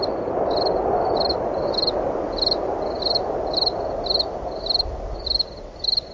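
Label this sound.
cricket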